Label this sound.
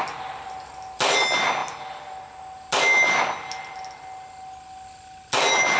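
pistol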